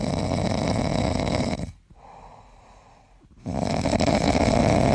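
Loud snoring: two long snores of about two seconds each, with a quieter breath between them.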